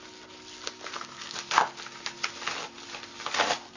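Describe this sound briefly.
Yellow padded mailer envelope being torn and pulled open by hand: irregular crinkling and ripping.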